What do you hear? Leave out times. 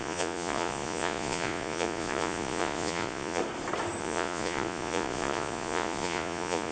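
Snow-Holly Works (Worthington) 600-horsepower horizontal reciprocating natural gas engine-compressor running, its piston rods, crossheads and valve gear making a rapid, regular clatter.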